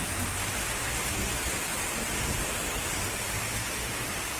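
Heavy rain falling steadily on a street and parked cars: an even, unbroken hiss.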